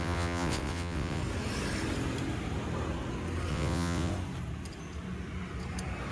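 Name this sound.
vehicle engine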